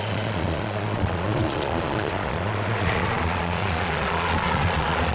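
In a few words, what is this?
engine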